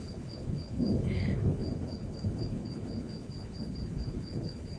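Low rumbling background noise that swells and fades, with a faint high chirp repeating about four times a second.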